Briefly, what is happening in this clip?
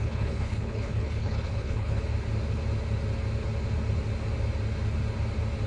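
Hydraulic excavator's diesel engine running steadily, heard from inside the cab as an even low rumble.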